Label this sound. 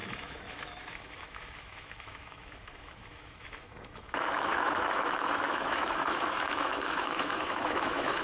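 bicycle tyres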